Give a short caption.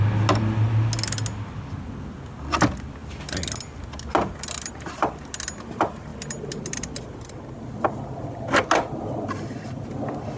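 Ratchet wrench with an 8mm socket clicking in short irregular strokes as it loosens the ground (negative) terminal bolt on a truck battery.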